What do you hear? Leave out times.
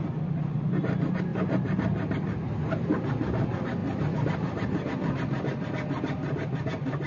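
A hand-held saw blade cutting plywood in quick, repeated back-and-forth strokes, widening a round speaker hole in a car's fabric-covered parcel tray. A steady low hum runs underneath.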